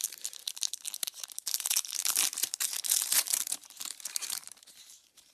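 Foil wrapper of a trading-card pack being torn open and crinkled by gloved hands: a dense crackling that is loudest in the middle and dies away near the end.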